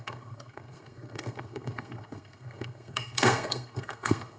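Clear plastic cutting plates and paper die-cut pieces being handled on a manual die-cutting machine: light clicks and taps, then two louder plastic clacks near the end, the first the loudest.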